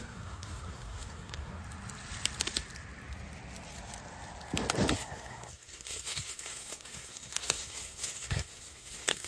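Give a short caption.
Rustling and crinkling of picked fiddlehead ferns being handled and sorted, with scattered sharp snaps.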